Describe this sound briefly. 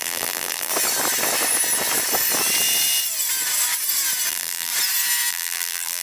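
Benchtop table saw running and cutting Douglas fir boards.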